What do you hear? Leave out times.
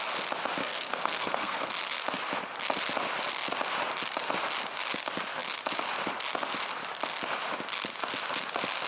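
Brothers Pyrotechnics 'Shazam' firework going off.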